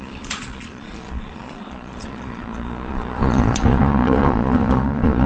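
A vehicle crossing the bridge overhead: a low rumble with a steady hum that swells up about three seconds in. A few sharp clicks sound over it.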